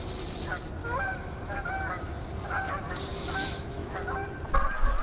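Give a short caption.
Geese honking over and over in a long series of calls.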